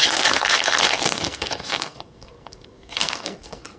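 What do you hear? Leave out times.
Foil wrapper of a Pokémon TCG booster pack crinkling and tearing as it is ripped open by hand.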